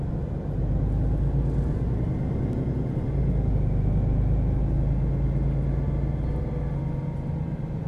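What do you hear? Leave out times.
MAN A23 Lion's City G articulated city bus with its diesel engine and ZF EcoLife automatic gearbox running, a steady low drone.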